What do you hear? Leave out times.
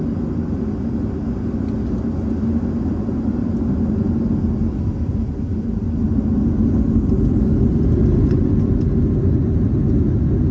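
Jet airliner taxiing, heard inside the cabin.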